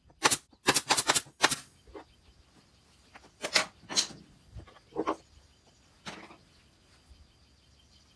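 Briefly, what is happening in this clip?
Irregular sharp knocks and clicks from an empty wooden subwoofer cabinet and a wooden block being handled on it.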